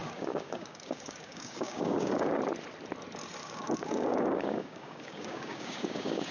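Spinning reel drag buzzing as a hooked smallmouth bass pulls line, in two short runs about one and a half and three and a half seconds in, with scattered reel clicks between.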